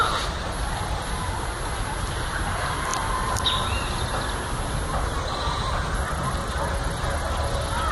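Lakeside outdoor ambience: a steady low rumble and hiss with a few faint bird calls, and two sharp clicks about three seconds in.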